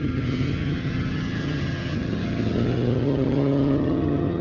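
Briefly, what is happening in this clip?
Ducati motorcycle engine running under way at moderate revs in a low gear, its pitch rising and falling gently several times as the throttle is rolled on and eased off through the bends.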